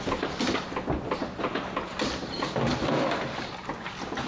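Wire grille doors of plastic dog crates rattling and latching, with steel dog food bowls knocking against them: an irregular run of clicks and knocks.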